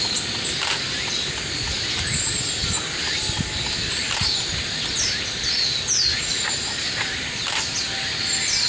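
Japanese white-eyes giving scattered thin, high, short calls, many of them falling slightly in pitch. A few sharp clicks come about every three seconds over a steady low background rumble.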